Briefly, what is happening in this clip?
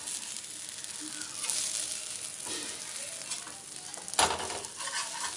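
Pesarattu sizzling in oil on a hot thick griddle pan.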